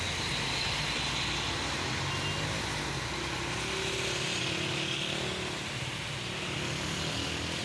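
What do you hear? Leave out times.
Steady hum of street traffic passing nearby.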